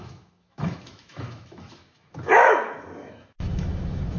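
A dog barking, with one loud bark about two and a half seconds in among shorter, quieter sounds. Near the end the sound cuts to a steady low hum.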